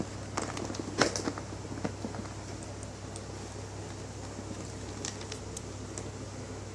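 Hand handling of packaging: a burst of crinkling and crackling from a clear plastic sleeve, then a few sharp light clicks, over a steady background hiss.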